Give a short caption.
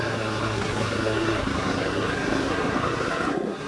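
Husqvarna 701 Enduro's single-cylinder four-stroke engine running under way.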